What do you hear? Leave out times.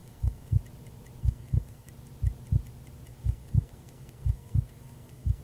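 A slow heartbeat on the film's soundtrack.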